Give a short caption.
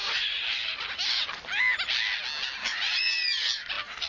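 A flock of black-headed gulls calling constantly in overlapping, squealing cries while they squabble over scraps of bread.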